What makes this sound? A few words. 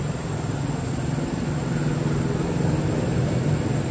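motor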